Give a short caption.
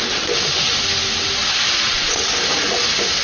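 Jujubes and spices frying in a metal karahi, sizzling as a metal spatula stirs and scrapes through them, with a few sharp clinks of the spatula against the pan.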